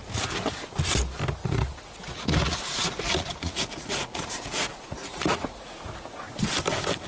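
Cardboard box being cut and handled to open a slit: irregular scraping and crackling of the cardboard mixed with dull knocks and thuds, the loudest knock about two and a half seconds in.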